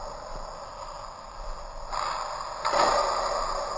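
Hiss of ice-hockey skate blades scraping across the ice, picked up by a GoPro on a skater; it grows louder about two seconds in and again about three seconds in.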